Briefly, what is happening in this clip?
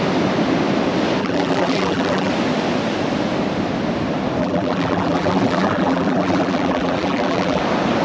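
Ocean surf breaking on a sandy beach: a steady rushing wash of waves.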